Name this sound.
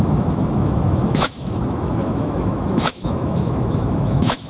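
air rifle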